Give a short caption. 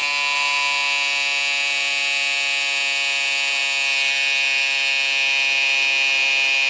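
Portable 12 V piston air compressor running, pumping up a car tyre.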